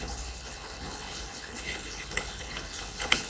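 A few light metallic clicks as the Kinu M47 hand grinder's top nut and crank handle are fitted and pressed down, the sharpest a quick pair near the end, over a steady faint hiss.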